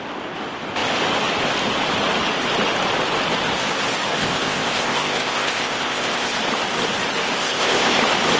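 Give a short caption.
River rapids rushing, a steady whitewater noise of fast water breaking over rocks.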